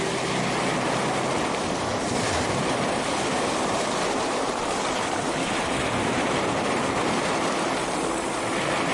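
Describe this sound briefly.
Gentle sea surf washing onto the shore.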